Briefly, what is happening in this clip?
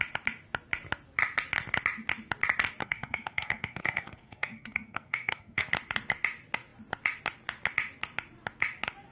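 Close-miked ASMR clicking.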